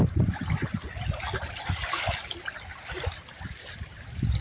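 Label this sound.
water waves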